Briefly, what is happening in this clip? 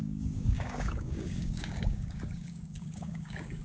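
Footsteps wading through shallow paddy water, with irregular splashes and sloshes under a steady low rumble.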